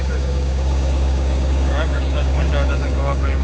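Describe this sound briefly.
C7 Corvette's 6.2-litre V8 idling steadily after a spark plug change, running smoother than the bad shaking it had before.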